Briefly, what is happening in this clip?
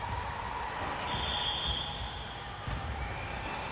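Indoor volleyball game in a gym: sharp thuds of the ball being hit, and players and spectators shouting and cheering.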